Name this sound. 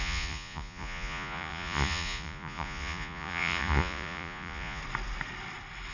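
skis on snow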